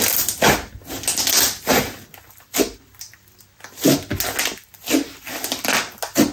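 Slime being kneaded and squished by hand while makeup is mixed into it: a run of irregular wet squishes and crackles with short pauses between.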